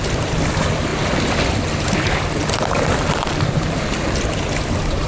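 Steady sound of shallow seawater moving and lapping, broken by two short clicks about half a second apart near the middle.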